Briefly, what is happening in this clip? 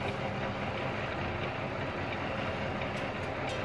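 Tractor-trailer diesel engine running, heard from inside the cab as the truck moves slowly, its level swelling and easing with the throttle.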